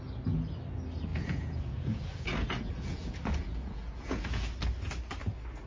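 A few scattered knocks and thuds, the loudest about three and a half seconds in, over a steady low rumble: footsteps and bumps of someone stepping into and moving about a De Havilland Heron's small passenger cabin.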